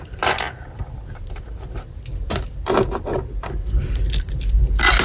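Costume jewellery clinking and jingling as hands rummage through a heap of metal pieces and beads: scattered small clicks, the strongest just after the start and a cluster near the end.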